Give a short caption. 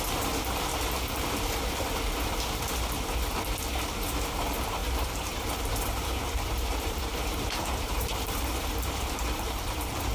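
Light rain falling steadily: an even hiss of drops with scattered sharper drop ticks, over a low rumble underneath.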